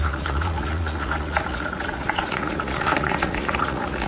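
Hot water pouring in a thin stream into a glass mug, a faint steady trickling and splashing as the mug fills.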